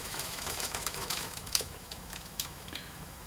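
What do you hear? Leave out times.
Scattered light clicks and taps of small parts being handled by hand: an RC servo arm and pushrod with its plastic rod end being tried in place.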